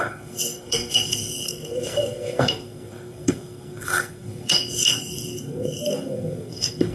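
A metal spoon clinking and scraping against a small glass jar as ground coffee is scooped out and tipped into a mesh filter. It happens twice, faint, with a short ringing clink each time.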